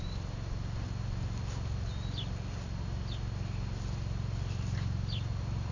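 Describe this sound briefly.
Small birds chirping now and then over a steady low rumble, with faint rustling and soft hoof steps on dirt as a horse noses and paws at a plastic bag.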